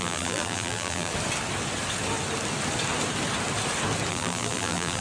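Hailstones falling steadily during a heavy hailstorm, pattering densely on a lawn, paving and garden plants in an even, unbroken hiss.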